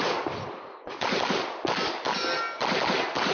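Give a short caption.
Handgun with a red-dot sight fired in rapid strings of shots during a timed USPSA stage run, with short pauses between strings as the shooter moves between positions.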